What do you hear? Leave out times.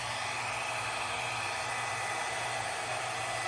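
Small hair dryer running on its low setting, a steady rush of air with a thin steady whine, blowing poured acrylic paint across a canvas.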